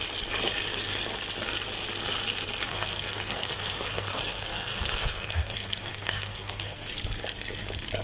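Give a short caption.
Dosa batter sizzling on a hot iron tawa.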